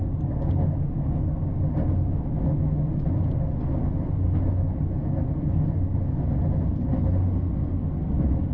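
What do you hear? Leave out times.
Steady running noise inside a moving train car: a low, even rumble of the wheels on the track.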